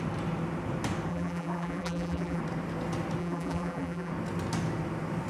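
Typing on a computer keyboard: keys clicking in an irregular run, a few strokes louder than the rest, over a steady low hum.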